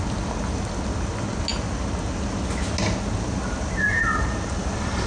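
A pot of stock simmering on a gas burner gives a steady low background, and a metal ladle clinks against the enamel pot twice, the louder knock near the middle. A short high two-part chirp is heard twice.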